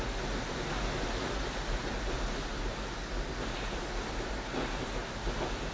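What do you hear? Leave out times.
Waterfall rushing steadily: an even, unbroken noise of falling water with a deep low rumble.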